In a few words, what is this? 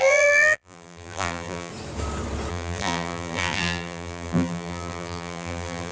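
cooking utensils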